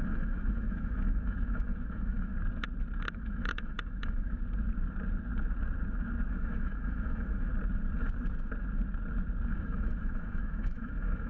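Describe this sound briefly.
Bicycle riding along a trail, heard on a GoPro Hero: a steady rumble of wind and tyres.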